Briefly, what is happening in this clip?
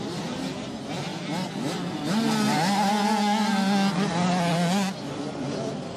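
Several 65cc two-stroke minicross motorcycles racing close by, their engines revving up and down through the corners.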